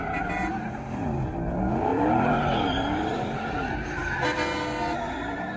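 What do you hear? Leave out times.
Ram 1500 pickup doing donuts, its engine revving up and down over and over while the spinning rear tyres squeal on the pavement.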